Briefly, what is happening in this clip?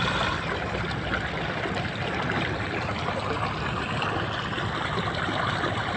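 Irrigation pump engine running steadily while water flows into a flooded rice paddy.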